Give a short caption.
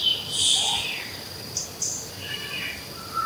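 Insects droning steadily on one high note.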